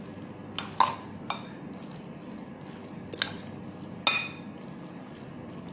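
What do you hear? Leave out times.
Metal spoon stirring creamy macaroni salad in a glass bowl: a wet squishing, with repeated sharp clinks of the spoon against the glass at irregular moments, over a steady low hum.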